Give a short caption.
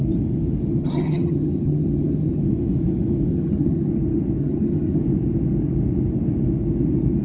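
Cabin noise of a Boeing 737-800 in flight: a steady low rumble of engines and airflow heard from a passenger seat.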